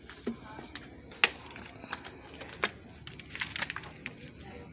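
Scattered sharp clicks and knocks of hands working in a car's engine bay, handling plastic caps and parts; the loudest click comes about one and a half seconds in. A faint steady high tone runs underneath.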